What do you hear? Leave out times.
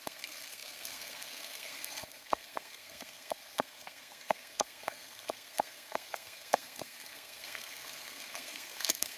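Wooden pestle pounding wet yellow herb paste in a mortar.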